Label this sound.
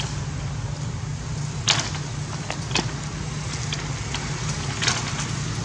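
bamboo slats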